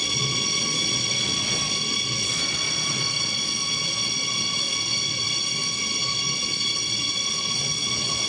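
A loud, steady, shrill high-pitched drone of several stacked tones, a noise-collage sound in an experimental performance, that cuts off suddenly at the end.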